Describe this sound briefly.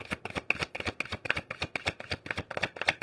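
Deck of tarot cards shuffled overhand by hand. It opens with a brief soft swish.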